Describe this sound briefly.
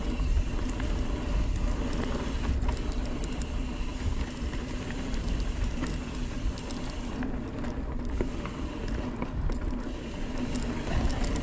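Mountain bike riding down a dirt trail: wind noise on the microphone with tyre roar and the rattle and knocks of the bike over rough ground.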